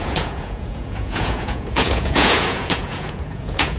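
Irregular sharp bangs and knocks from demolition work, one loud bang with a short ringing tail about two and a half seconds in and several smaller knocks around it.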